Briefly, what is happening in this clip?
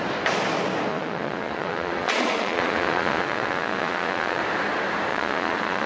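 Steady, loud rushing noise.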